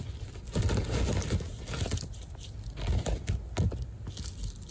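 Small plastic toy figures being handled and set out on a fabric surface: faint, irregular rustling and scraping with scattered light clicks, one sharper click nearly four seconds in.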